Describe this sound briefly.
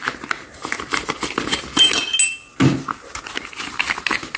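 Rubber-gloved hands taking apart a chrome shower lever tap.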